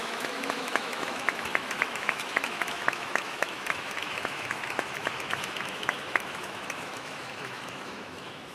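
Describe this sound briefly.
Audience applauding.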